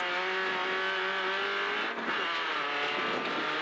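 Renault Clio 1600 rally car's engine, heard from inside the cabin, pulling hard at high revs with its pitch rising. About two seconds in there is a quick upshift: the note drops, then climbs again under full acceleration.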